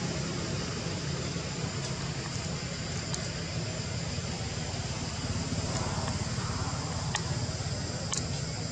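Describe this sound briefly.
Steady low rumble of a motor vehicle's engine running nearby.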